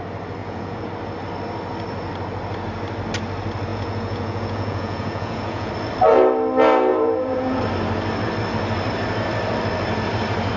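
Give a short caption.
Reading Blue Mountain & Northern diesel locomotives hauling loaded coal hoppers past, engines running steadily with the rumble of rolling cars growing louder.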